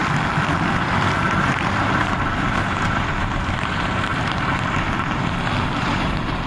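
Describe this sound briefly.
Fendt tractor ploughing at a distance, its engine a low steady drone.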